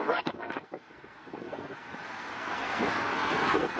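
Outdoor wind and traffic noise on the microphone, swelling over the last couple of seconds, with a few short knocks and rustles in the first second.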